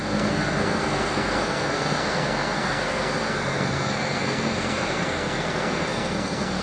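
Wara Wiri shuttle bus engine running and road noise, heard from inside the cabin while it drives: a steady hum and rumble with no change in pace.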